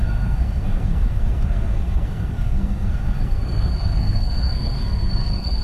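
Low steady rumble of a CN diesel-hauled freight train rolling across a steel truss bridge, with a faint short beep repeating about every two-thirds of a second. From about halfway, a thin high steady whine comes in and grows louder.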